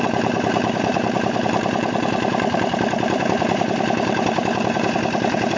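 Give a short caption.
Old Petter diesel engine running steadily, with a rapid, even firing beat.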